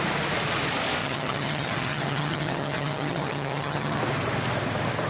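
Steady rushing noise of floodwater flowing through a street, with a faint low hum underneath.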